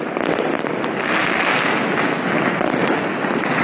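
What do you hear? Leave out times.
Many fireworks going off at once: a dense, irregular run of sharp bangs over continuous crackling.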